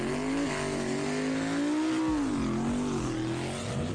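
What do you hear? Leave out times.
Drag race car's engine revving hard, its pitch climbing, dipping and climbing again several times as the car pulls away from the line.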